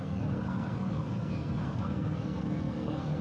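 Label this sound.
engine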